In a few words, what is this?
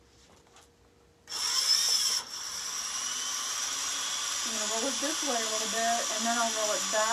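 electric motor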